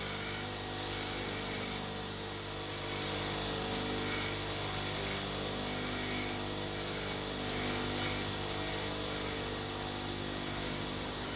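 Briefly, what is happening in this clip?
Bench grinder running steadily with a constant motor hum while a thin steel wire is held against its abrasive wheel, grinding a hook point. A high grinding hiss comes and goes as the wire touches the wheel.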